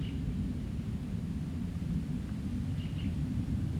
大富村, Guangfu Township - Small village
Birdsong, Traffic Sound, Next to farmland, The sound of distant aircraft, Small village
Zoom H2n MS+ XY
Hualien County, Taiwan, 8 October 2014, 15:29